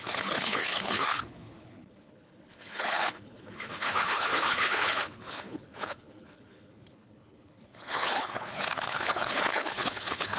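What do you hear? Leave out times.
Crunching and scraping of brittle plastic and cracked glass being crushed and rubbed on concrete, in several bursts with quieter pauses between.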